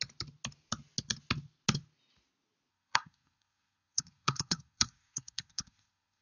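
Typing on a computer keyboard. A quick run of keystrokes is followed by a single click about two and a half seconds in, then a second run of keystrokes and one more click near the end.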